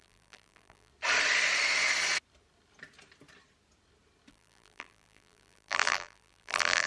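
Electric stick blender with a whisk attachment whirring in short bursts as it whisks a thick cream-cheese cheesecake filling: a run of just over a second about a second in, a brief blip around six seconds, then a steady run from just before seven seconds on. Faint clicks come between the bursts.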